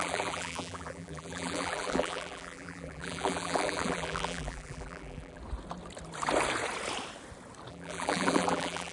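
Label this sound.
waves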